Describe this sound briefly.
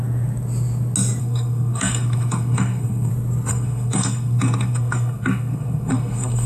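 Screwdriver clicking and scraping against small metal screws as they are unscrewed from a sheet-metal frame, irregular sharp taps with a few louder clatters, over a steady low hum.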